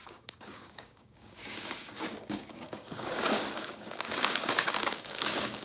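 Cardboard Lego box being tipped and its contents slid out, with sealed plastic bags of Lego pieces crinkling and clicking against each other. The rustling is faint at first and grows fuller from about one and a half seconds in.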